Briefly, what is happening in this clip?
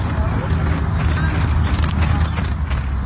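Hoofbeats of a ridden horse moving on a sand arena.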